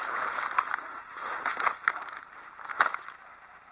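Footsteps and brush swishing against clothing as someone walks through forest undergrowth, with a few short sharp crackles of twigs and vegetation.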